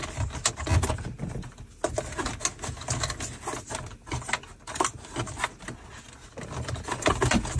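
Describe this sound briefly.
Scattered light clicks, taps and rustles of hands working a charging cable through a car's plastic centre-console trim.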